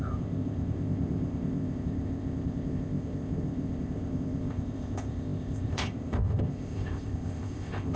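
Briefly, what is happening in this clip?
Steady low hum of a Škoda RegioPanter electric multiple unit heard inside its driver's cab.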